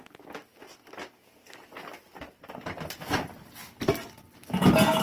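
Paper gift bag and tissue paper rustling and crinkling as they are handled, with scattered short crackles and taps. About a second before the end comes a louder sound with a held pitch.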